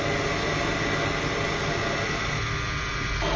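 Proxxon PD 250/e mini lathe running steadily, its motor and spindle giving a constant whine over a mechanical hum. About three seconds in the sound shifts, with more low hum afterwards.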